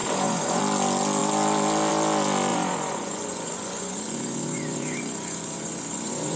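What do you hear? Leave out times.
Quarter-scale brass wig-wag model engine running fast on compressed air, a buzzing chatter whose pitch rises and falls as its speed changes.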